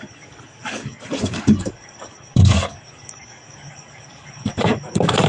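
Irregular knocks and clatter as freshly caught fish and plastic tubs are handled in a fish box. There is one loud thud about two and a half seconds in and a quick run of knocks near the end.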